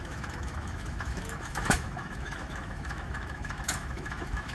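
1912 2 hp IHC Famous vertical hit-and-miss engine running, two sharp firing cracks about two seconds apart over a steady low engine rumble.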